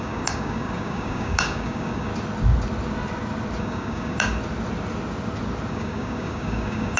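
Four sharp, separate clicks, a second or more apart, and one soft low thump about two and a half seconds in, over faint room noise, while thick béchamel sauce is poured from a steel saucepan into a ceramic baking dish.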